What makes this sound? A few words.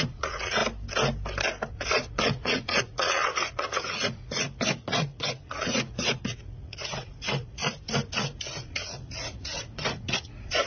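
freezer frost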